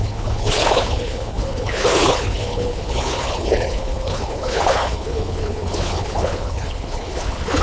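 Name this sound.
lake waves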